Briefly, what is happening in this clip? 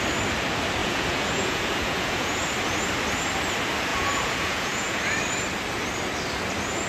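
Steady rush of surf and wind, with a small bird repeating short, high chirps again and again over it.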